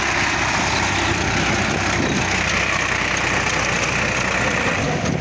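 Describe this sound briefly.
Swaraj 960 diesel tractor engine running steadily as it pulls a rotavator through the soil.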